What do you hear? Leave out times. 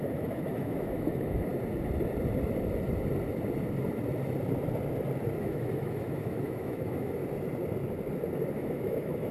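Mountain stream rushing over small rock cascades and a low waterfall: a steady, low rush of running water.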